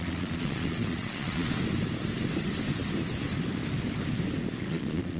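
Steady rushing of a waterfall, thin streams of water falling down a rock face; a deep, even rush with no breaks.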